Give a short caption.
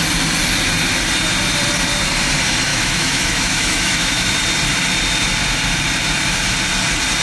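Shay geared steam locomotive standing with steam up: a steady hiss of escaping steam over a low hum.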